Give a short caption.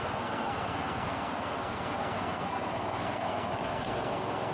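Motorized rail skate, a small engine-driven rail trolley, running along a railroad track: steady engine and wheel-on-rail noise, with a few sharp clicks along the way.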